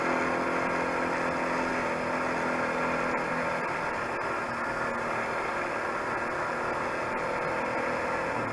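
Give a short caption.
250 cc Tao quad (ATV) engine running steadily under way on a dirt track, its pitch easing down and back up slightly with the throttle.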